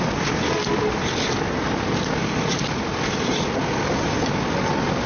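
A hand knife slicing through truck-tyre rubber: a handful of short scratchy strokes at uneven intervals over a steady background rumble.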